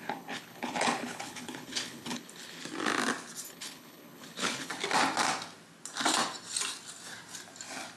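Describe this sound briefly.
Hands handling and opening a cardboard box of Christmas ornaments on a stone countertop.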